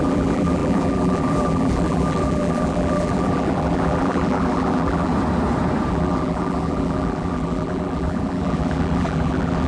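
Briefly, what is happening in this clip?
Tram running close by on its rails.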